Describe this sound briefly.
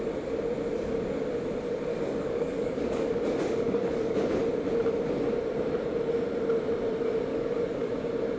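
Metro train running at steady speed, heard from inside the passenger car: a constant loud running noise with a steady hum and no change in pitch.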